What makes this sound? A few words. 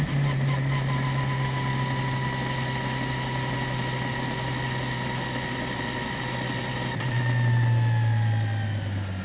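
race car engine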